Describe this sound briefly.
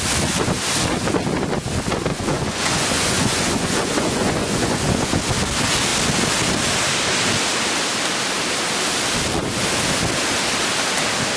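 Strong gusting storm wind with heavy wind buffeting on the microphone and trees rushing in the gusts.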